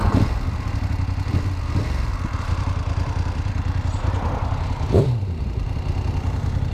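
Motorcycle engine catching on the starter and settling into a steady idle.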